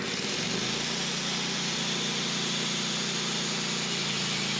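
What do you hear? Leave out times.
Wood-Mizer LT15 Wide band sawmill running, its engine driving the band blade through a small log.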